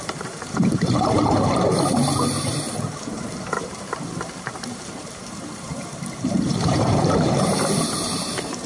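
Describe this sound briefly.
Scuba regulator breathing underwater.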